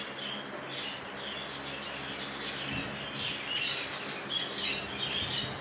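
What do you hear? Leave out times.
Many budgerigars chattering and chirping at once in a dense, unbroken stream of short, high calls, over a steady low hum.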